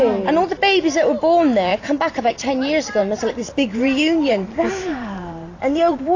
Efford Walk One: More on Efford Fort - More on Efford Fort